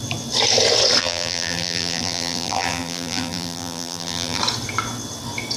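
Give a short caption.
Milk poured into a glass blender jar, splashing and dripping faintly, with scattered small clicks.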